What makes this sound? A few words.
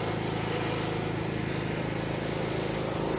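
lawn tractor engine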